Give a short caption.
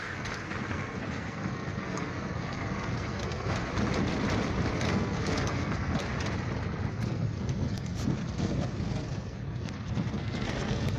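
A car driving, heard from inside the cabin: steady engine and tyre rumble with many small clicks and rattles.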